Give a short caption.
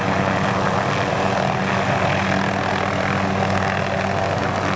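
McDonnell Douglas MD 500E helicopter taking off, its turboshaft engine and rotors running at takeoff power. The sound stays loud and steady in level throughout.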